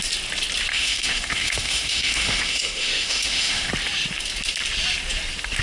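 Mountain bike rolling over a rocky trail: scattered clicks and knocks as the tyres and frame rattle over loose stones, over a steady hiss.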